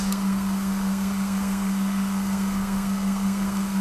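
A faint, steady low hum on a single pitch, with nothing else over it.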